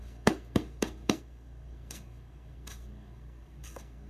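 Hands patting and tapping a small plastic cup mold packed with kinetic sand: four quick, sharp taps about a second in, then a few fainter taps.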